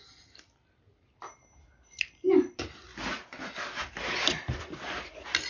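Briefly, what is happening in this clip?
Cutlery scraping and clinking against plates while people eat noodles.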